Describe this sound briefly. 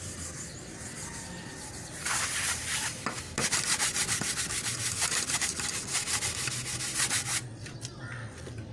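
Aluminium cooking pots being scrubbed by hand, a scratchy rubbing in stretches.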